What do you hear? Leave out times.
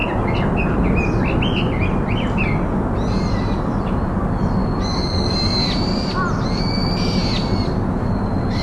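Wild birds calling: repeated high arching whistled notes.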